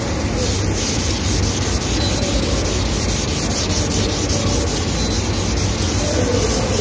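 Hand sanding the red paint of a car bumper with a small abrasive pad, a steady scratchy back-and-forth rubbing. This scuffs the area around the primed spot ready for basecoat.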